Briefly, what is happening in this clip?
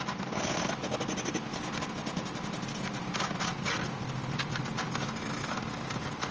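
Small brush scrubbing metal motorcycle carburetor parts by hand: a steady scratchy rasp, broken by irregular sharp clicks and knocks as the metal parts touch the stainless steel tray.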